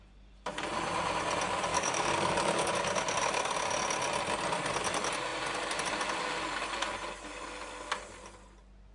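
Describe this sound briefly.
Electric hand mixer with wire whisk beaters switched on, running steadily as it whisks thin batter in a glass bowl. It goes quieter shortly before it stops.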